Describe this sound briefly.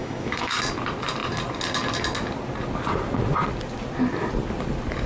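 Toy poodle eating from its bowl.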